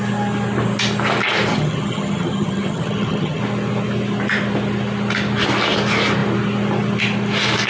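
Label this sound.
eating watermelon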